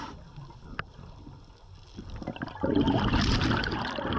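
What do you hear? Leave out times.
Scuba diver breathing through a regulator underwater: a hissing inhale through the demand valve.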